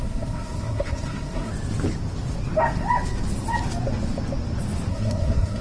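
A puppy whimpering a few times, short and high-pitched, about halfway through, while she wrestles with another dog.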